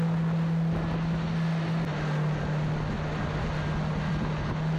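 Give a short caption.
Yamaha jet ski engine running at speed under a loud rush of wind and water, its note stepping up and down a few times with the throttle.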